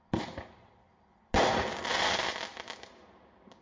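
Keystone Super Six single-shot firework tube firing its crackle-with-blue-stars shell: a launch thump about a third of a second in, then the shell breaks loudly about a second later into dense crackling that fades out over about a second and a half.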